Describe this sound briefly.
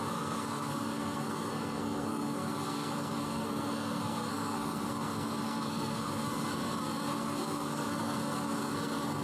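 New Holland CR combine harvester running steadily while cutting wheat and unloading grain, with a John Deere tractor running alongside; a constant engine and machinery drone that grows gradually louder as the machines approach.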